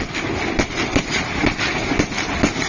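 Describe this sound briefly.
Aerial firework shells bursting.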